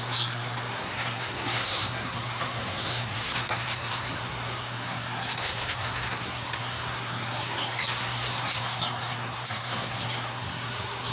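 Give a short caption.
Kittens scuffling and pouncing on a fabric blanket.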